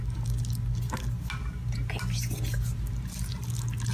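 Sticky green glue slime being stirred with a wooden craft stick in a stainless steel bowl as slime activator is mixed in: wet squelching, with a few light clicks about one to two seconds in.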